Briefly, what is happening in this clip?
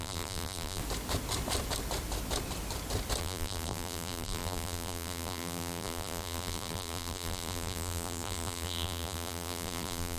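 Soft, quick dabbing taps of a sponge on a model diesel locomotive's roof, applying weathering.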